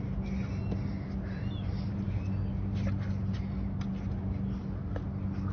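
A steady low hum with faint bird chirps, then a single sharp knock near the end as a pitch comes in.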